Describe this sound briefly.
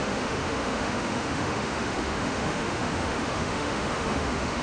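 Heavy tropical rain pouring down, a dense, steady hiss that does not let up.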